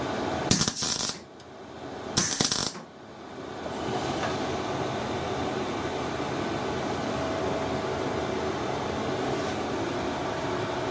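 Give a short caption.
MIG welder tack-welding steel brackets onto a motorcycle subframe.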